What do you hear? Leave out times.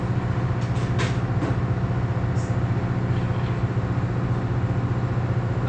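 Power plant diesel generator sets running steadily, a constant deep engine drone with a fast flutter.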